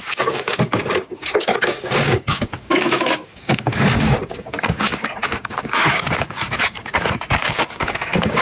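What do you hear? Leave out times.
Close-up handling sounds: tissue paper rustling and cardboard and plastic packaging scraping and tapping, in a string of short bursts with brief pauses.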